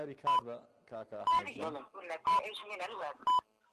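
Quiz-show countdown timer beeping once a second, four short high beeps, with a voice talking between them.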